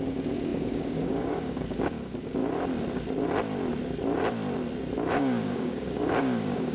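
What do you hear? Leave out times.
Honda RC211V's V5 racing engine being blipped on the throttle. After a steady hum.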